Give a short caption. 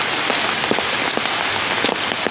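Steady rain with a constant hiss and frequent sharp, irregular drop hits close by.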